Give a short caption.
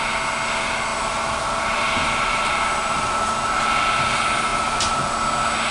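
Steady mechanical running noise from lab machinery.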